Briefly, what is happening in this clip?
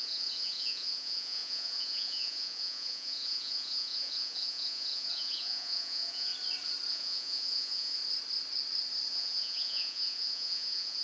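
Crickets trilling steadily in a fast, high-pitched pulsing chorus.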